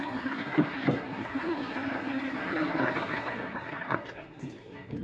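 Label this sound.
water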